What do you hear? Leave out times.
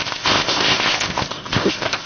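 Paper and plastic packaging crinkling and tearing as it is handled and opened, in several long stretches of crackling with short pauses between them.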